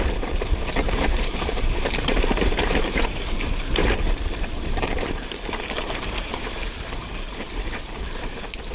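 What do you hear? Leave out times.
CUBE Cross Race Pro 2022 gravel bike rolling over a sandy dirt forest track: steady tyre noise with scattered clicks and rattles from bumps, and a low wind rumble on the action camera's microphone.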